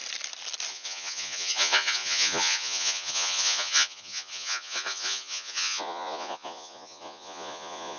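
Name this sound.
plastic wrapper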